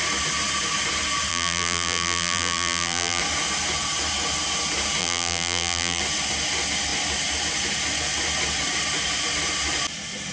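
A steady, even hiss, like rushing water or air, with a faint high tone in it; it cuts off suddenly at the end.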